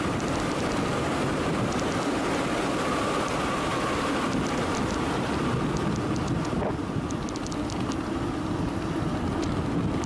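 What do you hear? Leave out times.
Wind rushing over the microphone and tyres rolling on concrete as a Carraro Big 827 mountain bike descends at speed, with scattered rattles and clicks from the bike.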